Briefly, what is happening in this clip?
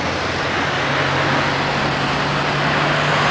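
Outdoor traffic and car engine noise with wind rushing over the microphone, a steady noisy wash with a faint low engine hum. The sound jumps abruptly in level several times where the footage is cut.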